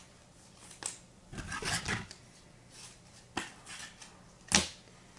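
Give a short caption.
Trading cards being slid and flipped through by hand, a few short rasps and taps of card against card.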